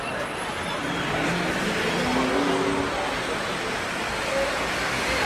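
Traffic noise from cars driving through a city intersection, with a steady wash of road and engine sound and indistinct voices.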